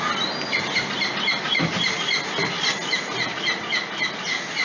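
A small bird chirping rapidly and repeatedly, about four short chirps a second, over a faint steady background hum. Two soft knocks about two seconds in, like footsteps.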